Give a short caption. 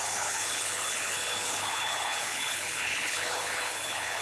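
Toni & Guy hot-air volumiser brush running steadily, a rush of blown air with a constant high whine from its fan motor.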